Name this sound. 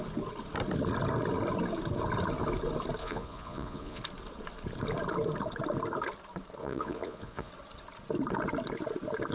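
water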